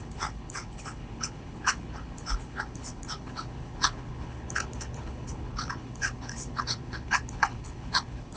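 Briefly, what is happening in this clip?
Brause Steno dip pen nib scratching across paper in many short strokes while writing by hand.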